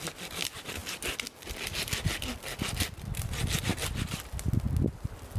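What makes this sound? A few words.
hand saw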